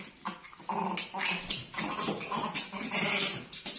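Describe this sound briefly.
Young monkey crying out in a string of short whimpering squeals while another monkey wrestles it down.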